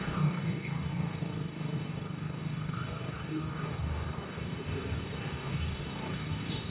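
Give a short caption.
A procession of motorcycles and scooters riding slowly past, their engines running in a steady low hum.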